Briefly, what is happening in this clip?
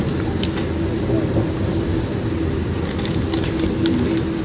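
Running noise heard inside a moving Amtrak Silver Meteor passenger coach: a steady low rumble with a steady hum and a few scattered clicks and rattles.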